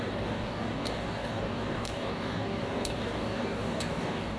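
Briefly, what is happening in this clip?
Wooden chopsticks stirring oily instant yakisoba noodles in a ceramic bowl.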